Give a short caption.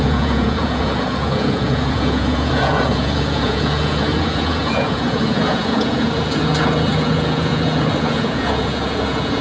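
Kobelco hydraulic excavator's diesel engine running steadily under working load as it digs, swings and loads soil, its note shifting a little.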